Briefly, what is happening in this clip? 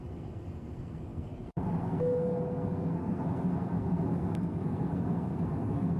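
Steady cabin noise of an Airbus A350-900 in flight, a dense rush of air with a low hum from its Rolls-Royce Trent XWB engines.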